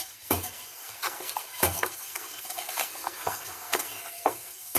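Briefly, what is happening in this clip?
Wooden spatula stirring thick boiling jaggery syrup with ghee in a non-stick pan, knocking against the pan at irregular moments, over a faint bubbling of the syrup. The syrup has been boiled to the ball-forming stage for peanut laddu.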